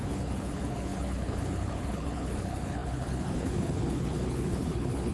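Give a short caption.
Engine and propeller of a high-wing light passenger aircraft droning steadily, heard from inside the cabin.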